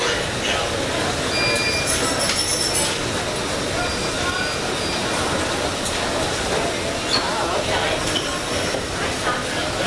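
Steady rumbling ambience of a busy airport terminal, with murmured voices and wheeled suitcases rolling past.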